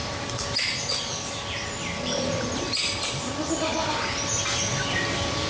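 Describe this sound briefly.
Short high chirping calls through the whole stretch.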